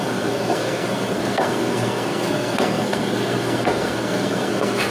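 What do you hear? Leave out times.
Ragdoll kitten pawing at a string on a cardboard tube on a wooden floor: scattered light taps and scratches.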